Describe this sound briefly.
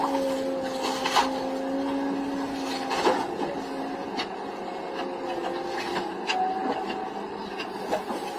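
Tree-felling machine at work: a steady machine whine that steps up and down in pitch, with repeated sharp knocks and cracks of wood.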